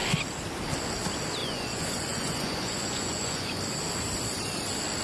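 Grassland ambience: a steady high-pitched insect drone, with a second insect chirring on and off above it. Two short falling bird whistles come through, one about one and a half seconds in and one near the end.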